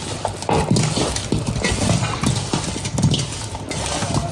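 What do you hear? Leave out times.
A metal spoon clinking and scraping against a bowl a few times as thick sauce is scooped out.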